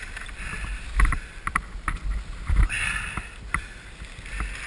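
Air let out of a bike tyre's valve in several short hisses, to lower the pressure for riding on snow, with clicks and bumps of the bike being handled.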